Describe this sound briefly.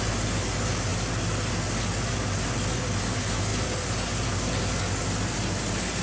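A 730 hp big-block Chevrolet 572 cubic-inch V8 running steadily at idle on an engine dyno, with no revving.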